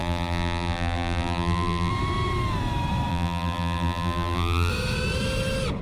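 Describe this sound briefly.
CineLog35 FPV quadcopter's motors and propellers whining, the pitch shifting with the throttle.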